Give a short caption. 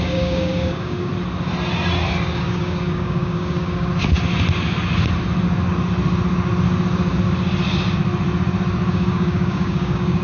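Automatic tunnel car wash running: a steady machine hum over the hiss of water spraying and soft-cloth curtains and brushes sweeping over a car's body.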